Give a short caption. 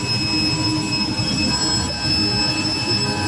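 Ryobi electric pressure washer running steadily, a high steady whine over the hiss of its water jet hitting concrete.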